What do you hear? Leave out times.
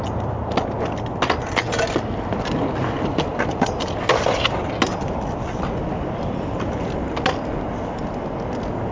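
Skateboard wheels rolling on concrete, clicking over joints and cracks.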